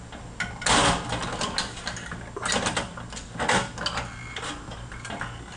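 Hand pop-rivet puller squeezed stroke after stroke on a blind rivet through an aluminium nut plate and skin, its jaws clicking and snapping as they grip and draw the mandrel. The loudest snap comes about a second in and another near the middle. The worn tool takes several squeezes to pull the rivet through.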